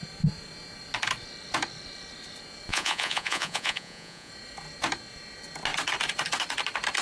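Computer keyboard typing: scattered key clicks, a short flurry about two and a half seconds in, then a fast run of clicks near the end. A single dull thump sounds just after the start.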